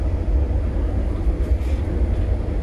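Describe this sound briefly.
Steady low rumble of a moving vehicle running without a break.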